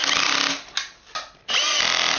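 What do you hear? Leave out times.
Cordless drill-driver on a low setting, running the assembly bolts of a three-piece wheel in crosswise.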